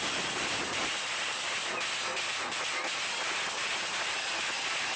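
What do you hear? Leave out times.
A group of large drums being beaten hard and continuously, so loud and close that the drumming blurs into a dense, distorted roar.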